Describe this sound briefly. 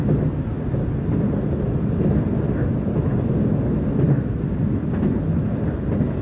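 Inside an electric commuter train running at speed: a steady rumble of wheels on rail, with now and then a short click.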